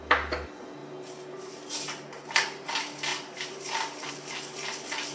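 Pepper mill grinding over a bowl in quick, repeated gritty crunches, several a second, after a single sharp knock near the start.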